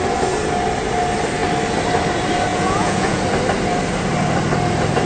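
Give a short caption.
Electric commuter train running past, its wheels clattering on the rails, with a steady tone over it and the murmur of a crowd.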